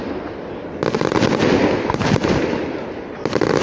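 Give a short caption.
Aerial firework shells bursting.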